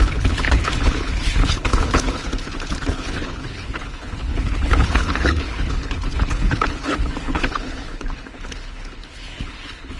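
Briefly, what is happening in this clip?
2015 Santa Cruz Nomad mountain bike riding down a dirt trail, its knobby Schwalbe tyres crackling over dirt, roots and rocks and the bike rattling over the bumps.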